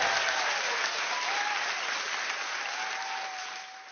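Audience applauding, the clapping dying away steadily and fading out to silence near the end.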